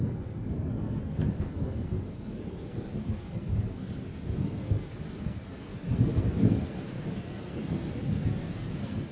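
Thunderstorm sound: low rolling rumbles that swell several times over a steady rain-like hiss, fading out near the end.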